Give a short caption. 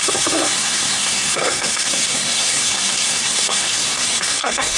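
Rice stir-frying in a hot pan: a steady sizzle.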